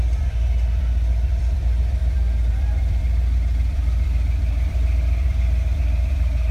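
Chevy 350 small-block V8 with Flowmaster mufflers idling steadily, a deep even rumble, until the sound cuts off abruptly near the end.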